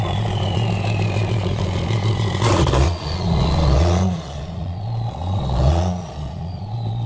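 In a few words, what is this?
diesel engine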